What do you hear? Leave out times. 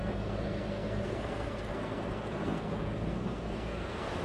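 Four-wheel-drive ute driving a rough track: the engine runs steadily under tyre noise.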